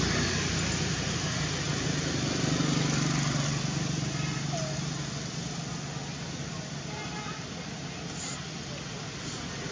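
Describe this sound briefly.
Outdoor background of a steady engine rumble, as of passing motor traffic, swelling and fading several times, with indistinct voices mixed in.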